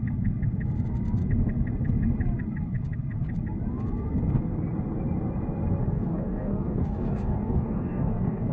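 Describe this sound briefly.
Steady road and tyre noise inside a Tesla Cybertruck's cabin while it drives.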